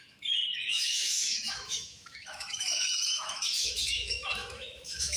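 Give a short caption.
Flock of budgerigars chirping and chattering in bursts as they crowd together to feed, with short sharp clicks mixed in.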